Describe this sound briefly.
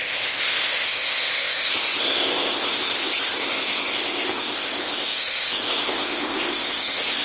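Angle grinder cutting through the steel blade of a cane machete, a steady loud grinding with a high motor whine.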